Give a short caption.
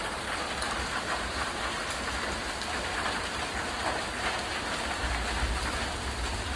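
Hailstorm: hailstones and rain falling steadily on stone paving, a dense hiss of countless small hits.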